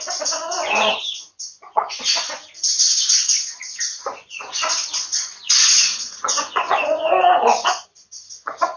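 Chickens clucking in short runs of pitched notes, with sharp, high, scratchy bursts in between.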